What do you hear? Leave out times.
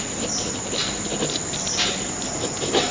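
Pen scratching across paper in short, irregular strokes while writing, over a thin steady high whine.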